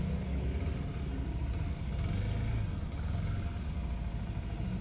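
Single-cylinder engine of a Kawasaki Ninja 250 SL motorcycle running with a steady low rumble.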